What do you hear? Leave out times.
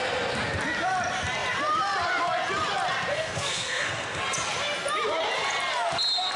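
Basketballs bouncing on a hardwood gym floor during a game, over a steady mix of many voices from players, coaches and spectators calling out in a large gym.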